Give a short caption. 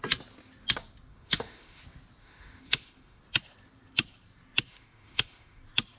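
Sledgehammer tapping steel rebar down into epoxy-filled holes in concrete.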